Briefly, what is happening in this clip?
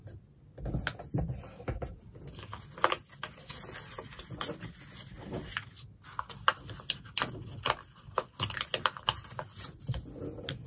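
A sheet of letter-size paper being folded and creased by hand.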